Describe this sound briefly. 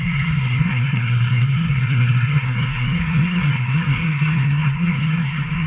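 Modified pulling truck's engine running loud and steady with little change in pitch, heard from inside the cab.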